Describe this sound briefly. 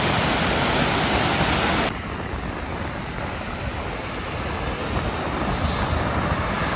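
Water rushing steadily as a small rocky stream cascades over stones.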